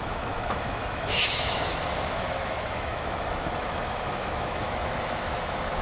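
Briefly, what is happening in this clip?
An 8x8 off-road trial truck's engine working steadily under load as it crawls over rough ground.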